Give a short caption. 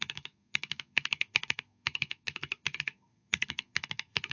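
Typing on a KBD67 Lite keyboard with Gateron Ink v2 linear switches: rapid runs of keystroke clacks with three short pauses.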